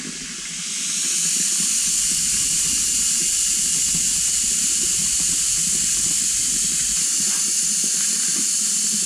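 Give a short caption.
Cicadas in a chorus.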